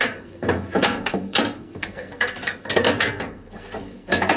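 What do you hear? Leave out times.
Brass four-dial combination padlock being worked by hand: its dials clicking as they are turned and the lock clacking against the container door's metal latch.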